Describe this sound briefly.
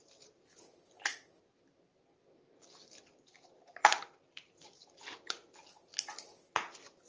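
Clear gel slime being pressed flat and pulled on a tabletop by hand, making irregular sticky clicks and small wet pops.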